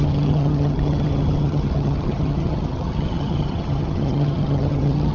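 Steady low rumble of distant engines, a droning hum with no change in pitch.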